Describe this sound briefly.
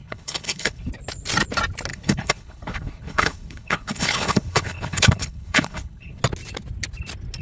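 Loose scrap metal parts being handled and sorted in plastic totes: irregular clinks, clatters and scrapes of metal pieces knocking together and sliding against each other.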